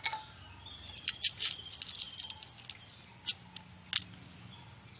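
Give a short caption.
Birds chirping and calling here and there over a steady high-pitched hiss and a low hum.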